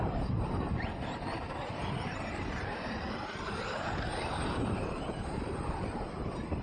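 Radio-controlled trucks racing on a loose dirt track: their motors whine up and down in pitch as they accelerate and slow, over a continuous rushing noise of tyres and wind on the microphone.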